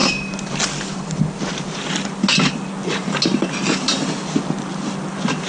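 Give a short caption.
Metal clanks and clinks as a tire on an alloy wheel is handled against a homemade slotted-angle-iron bead breaker frame.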